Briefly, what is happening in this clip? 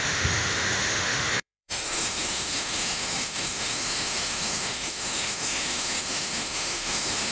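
Steady rain falling.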